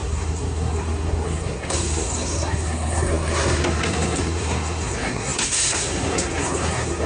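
Cabin of a 1999 Nova Bus RTS transit bus: the low diesel drone and rattles of the bus as it comes to a stop, with a sharp click and a short hiss of air about five and a half seconds in.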